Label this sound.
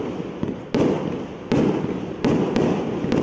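firework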